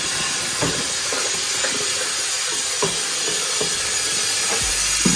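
Water running from a kitchen tap into a plastic measuring jug: a steady hiss that cuts off suddenly near the end.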